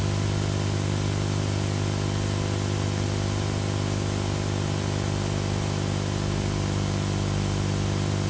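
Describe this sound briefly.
Steady hum with constant hiss: background noise of an old film soundtrack with no other sound on it.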